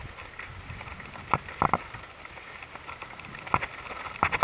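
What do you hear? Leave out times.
Mongoose XC Salvo Comp full-suspension mountain bike rattling over bumpy grass and dirt.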